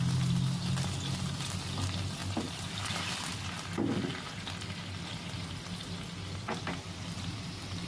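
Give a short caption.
Soy-based sauce sizzling and bubbling in a hot grill pan around frying boneless chicken thighs, the sizzle slowly dying down.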